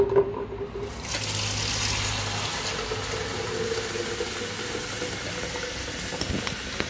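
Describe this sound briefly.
Bathroom sink tap running into a plastic jug.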